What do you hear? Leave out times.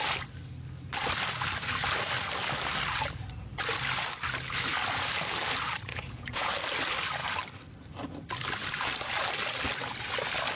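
Dusty, crumbly chunks being broken up by hand in a plastic tub of water: splashing, trickling and sloshing in bouts as the pieces crumble and sink.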